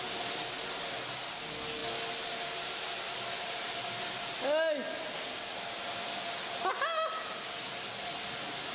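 Wagner paint sprayer running, a steady loud hiss with a faint motor whine under it as it sprays latex paint. A few short pitched calls cut through about halfway and again a couple of seconds later.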